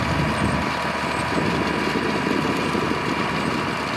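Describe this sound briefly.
John Deere diesel tractor engine running steadily while pulling a corn planter across the field.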